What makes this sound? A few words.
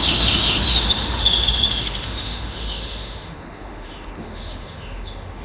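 bird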